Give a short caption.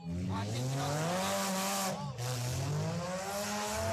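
Car engine revving hard at full throttle, its pitch climbing and dropping back several times.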